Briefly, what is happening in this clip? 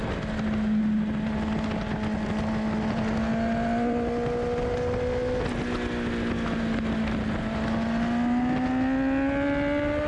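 Four-cylinder superbike engine pulling hard at speed over wind rush.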